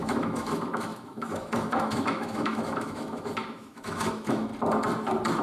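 Small wood chisel, worked by hand, scraping and paring waste out of the corners of a drilled latch hole in a door edge: a quick, irregular string of short scrapes and light knocks.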